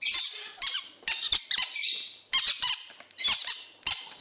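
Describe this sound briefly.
Young Timneh grey parrots squawking over and over in short bursts while eating, with many sharp clicks mixed in.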